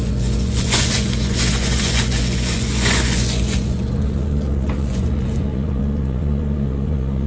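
Soft rustling and handling noises, a few faint swishes, as a small billet aluminum engine part is handled, over a steady low hum.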